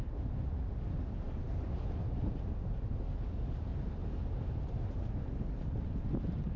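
Wind buffeting the microphone over the steady low rumble of a vehicle driving along a dirt road.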